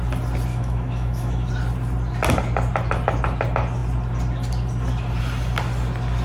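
Wire whisk stirring thick soap batter in a plastic bowl: a quick run of about seven sharp clicks of the whisk against the bowl a couple of seconds in, then a few faint ticks, over a steady low hum.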